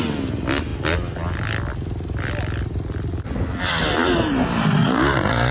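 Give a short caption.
Motocross dirt bike engine running hard, its pitch repeatedly climbing and dropping with throttle and gear changes.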